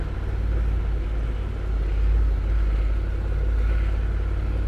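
Honda NC750X motorcycle's parallel-twin engine running steadily at low speed, with tyre rumble over large stone paving.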